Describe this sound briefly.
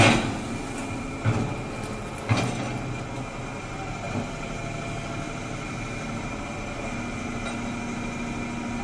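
Caterpillar hydraulic crawler excavator running steadily while digging, with a steady high whine over the engine hum.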